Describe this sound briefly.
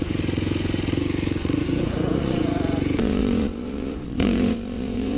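Dirt bike engine running under way as the bike is ridden, its pitch shifting as the throttle and gears change.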